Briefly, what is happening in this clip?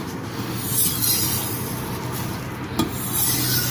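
A white-steel (Shirogami) nakiri blade being stroked back and forth on a wet King 6000-grit finishing water stone.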